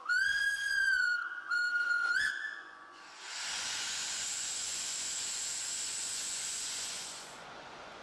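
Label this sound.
steam locomotive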